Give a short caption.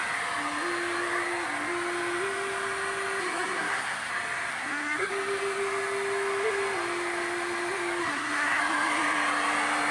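TOTAL handheld electric spray gun running steadily while spraying paint.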